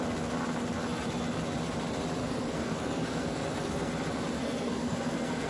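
Many motorcycle and scooter engines running at once, a loud, steady mass of engine sound.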